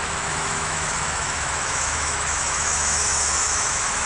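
A steady, shrill chorus of insects, a high, fast-pulsing drone that holds unbroken, over a faint low outdoor rumble.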